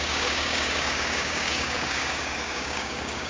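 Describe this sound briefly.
Snowmobile engines running and revving, among them the small 200cc engine of a mini snowmobile, the pitch rising and falling as the sleds move.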